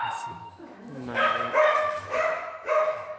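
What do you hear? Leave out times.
A dog making a long run of short whining, yowling calls, each rising into a held note.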